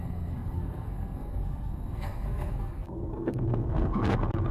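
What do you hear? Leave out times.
Dashcam audio of car engine and road rumble inside the cabin.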